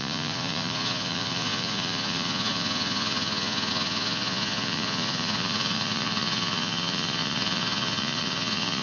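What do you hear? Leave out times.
Single-cylinder Kubota 11.5 hp diesel engine of a small rice combine harvester running steadily while it harvests.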